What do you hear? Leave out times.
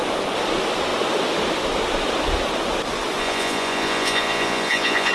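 Steady rushing of a flowing river.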